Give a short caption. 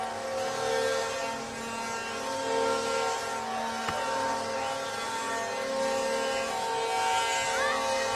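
Wooden axles of several ox carts singing.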